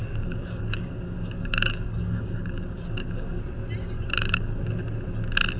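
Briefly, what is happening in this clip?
Steady engine and road drone inside a moving SUV's cabin.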